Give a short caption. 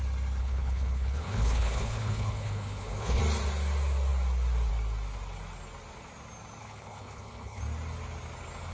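Ford F-150 3.5-litre V6 running at idle and being revved.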